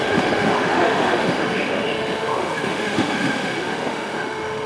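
České dráhy passenger coaches rolling past along the platform, steel wheels rumbling and squealing on the rails. The sound eases off as the last coach goes by near the end.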